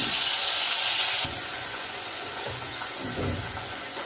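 Cumin, ginger and garlic paste sizzling in hot oil in a kadai. The sizzle is loud and hissy at first, then drops suddenly to a quieter sizzle about one and a half seconds in, with light stirring.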